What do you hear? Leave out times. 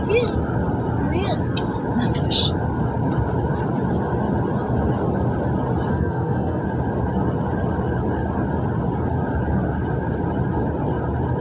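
Steady low rumble of road and engine noise heard from inside a moving vehicle, with faint voices now and then.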